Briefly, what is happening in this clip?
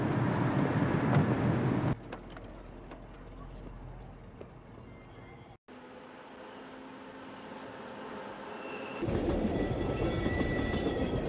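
Film soundtrack in cuts.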